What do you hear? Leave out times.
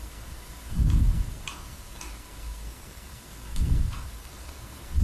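A few light computer-mouse clicks, with four dull low thumps that are louder than the clicks.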